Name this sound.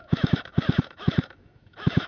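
airsoft gun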